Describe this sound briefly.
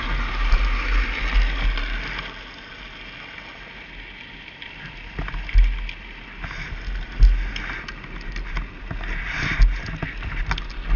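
Drift trike rolling and sliding downhill on asphalt: a steady rolling rumble from the hard plastic rear wheels, with wind buffeting the mounted microphone.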